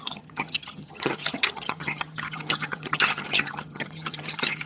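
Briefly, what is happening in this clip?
Close-up wet mouth sounds of eating Shine Muscat grape jelly from its plastic pouch: sucking and chewing, full of small wet clicks, with two brief pauses.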